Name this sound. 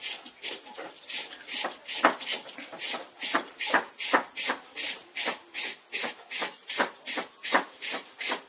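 hand rubbing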